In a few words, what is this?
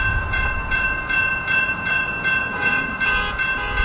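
crossing bell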